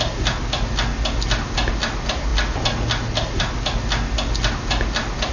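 A toaster oven's mechanical clockwork timer ticking steadily and faintly, about four ticks a second, as the oven heats, over a low steady hum.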